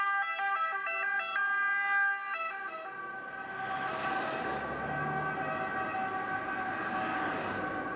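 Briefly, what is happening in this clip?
Several ambulance and emergency-car sirens sounding at once, their two-tone wails overlapping in a loud, steady chorus as the vehicles drive by in convoy.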